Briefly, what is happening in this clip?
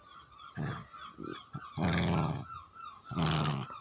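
A chihuahua and an older dog play-fighting, with a string of play growls.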